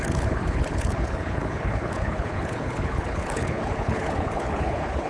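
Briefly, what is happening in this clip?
Riding an electric bike: wind buffets the microphone in a steady low rumble, over a thin steady whine and scattered faint high ticks.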